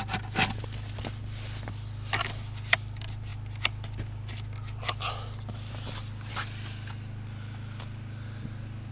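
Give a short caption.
Old cabin air filter of a Fiat Grande Punto being worked out of its plastic housing behind the glovebox.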